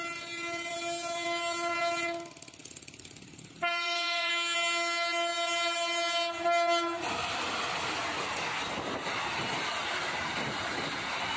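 Diesel locomotive horn blown twice, each blast about three seconds long, as the train approaches. From about seven seconds in, the loud, steady noise of the passenger carriages' wheels on the rails as they pass close by.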